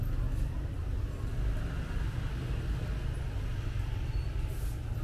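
Steady city street traffic: vehicle engines and tyres passing in a continuous low rumble.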